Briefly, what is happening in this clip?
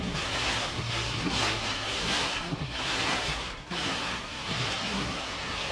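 Tropical-storm wind and driving rain.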